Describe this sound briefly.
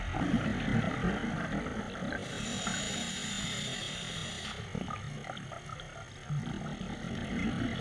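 Scuba regulator breathing heard underwater.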